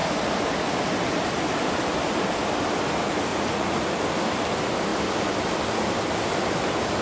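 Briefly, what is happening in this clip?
Rushing water of river rapids.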